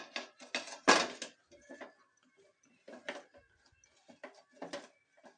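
A metal spoon or spatula scraping and stirring in a kadai while a masala cooks: a run of short, uneven scrapes, the loudest about a second in.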